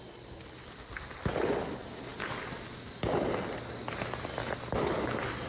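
Hand-held sparklers burning, with scattered small crackles and two sharp pops, about three and five seconds in.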